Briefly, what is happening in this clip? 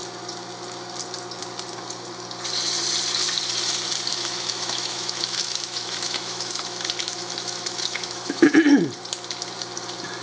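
Salmon patties frying in oil in a pan: a steady sizzle with light crackles.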